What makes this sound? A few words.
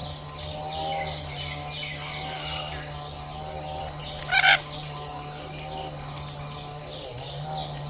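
insects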